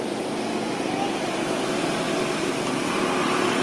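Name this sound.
vehicle engine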